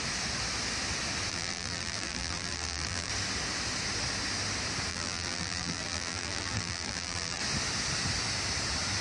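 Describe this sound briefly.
Steady rush of falling water from a large cascade fountain and the lawn sprinklers spraying in front of it, an even hiss with a few faint knocks.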